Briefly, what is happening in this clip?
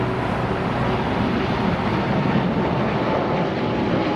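Jet airliner engines at takeoff thrust: a steady loud rush with a faint whine that drifts slowly lower in pitch.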